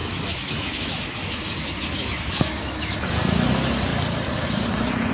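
Open-air ambience with birds chirping; about three seconds in, a vehicle engine's low running rumble sets in and grows louder.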